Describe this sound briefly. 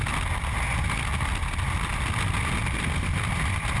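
Freefall wind rushing over the camera's microphone: a loud, steady rush of air with no let-up.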